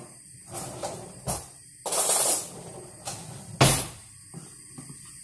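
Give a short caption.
Clicks and knocks from a plastic tub of spread and a knife being handled at the hob.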